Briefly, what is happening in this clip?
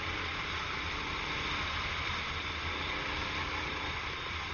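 Go-kart engine running hard at racing speed, heard from on board with a steady hiss over it.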